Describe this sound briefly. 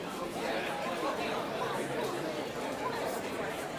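Indistinct chatter of many people talking at once in a conference hall audience, a steady murmur of overlapping voices with no single speaker standing out.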